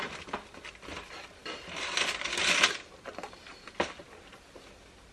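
Tissue paper rustling and a cardboard shoebox being handled as a sneaker is lifted out, loudest about one and a half to two and a half seconds in, with a sharp tap about three and a half seconds in.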